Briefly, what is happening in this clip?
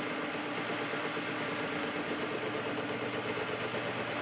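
Metal lathe running, turning an old spur gear on a mandrel: a steady machine sound with a fast, even pulsing that starts suddenly and holds throughout.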